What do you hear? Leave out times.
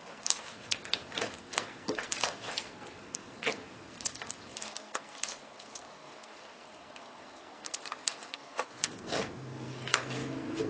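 Sticky slime being stretched and kneaded by hand.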